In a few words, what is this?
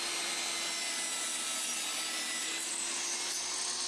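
table saw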